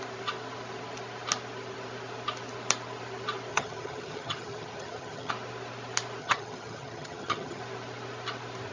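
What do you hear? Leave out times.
Light clicks and taps of small plastic kit parts being handled and fitted.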